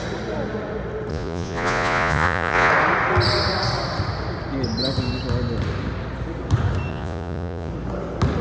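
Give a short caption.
Basketball bouncing on a hardwood gym floor in an echoing hall.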